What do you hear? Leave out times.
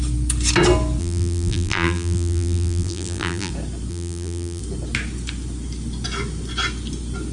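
Metal tongs clicking against a frying pan as beef short ribs go in.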